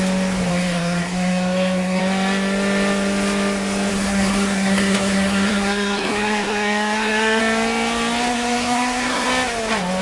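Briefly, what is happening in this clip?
Fiat 124 Coupe race car's four-cylinder engine running hard at high revs, heard from inside the cabin, its note climbing slowly with speed.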